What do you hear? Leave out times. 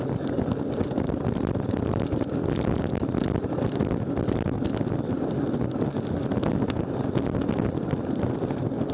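Steady rushing of wind on the microphone and tyre rumble over a dirt trail at speed, with a low drone underneath and a few short knocks from bumps.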